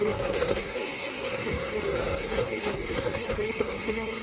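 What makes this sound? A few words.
blender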